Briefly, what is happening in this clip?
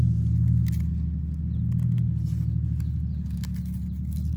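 A small dog growling low and continuously over a beetroot it is nosing and mouthing.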